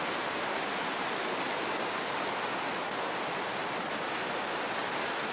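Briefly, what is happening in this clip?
Turbulent white-water surf churning against rocks, a steady unbroken rush of water.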